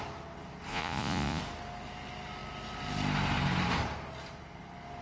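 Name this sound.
brush mulcher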